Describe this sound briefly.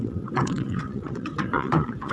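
Sea water splashing and lapping around a small outrigger fishing boat, over a steady low rumble, with scattered short sharp splashes and knocks.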